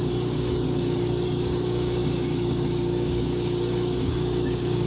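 Portable fire pump's engine running steadily at an even speed, with no change in pitch.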